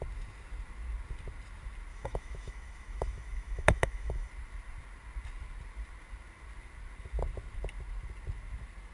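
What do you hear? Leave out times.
Mountain bike riding over a rough dirt trail, heard from a helmet-mounted camera: rattles and knocks from the bike over bumps above a low rumble of tyres and wind.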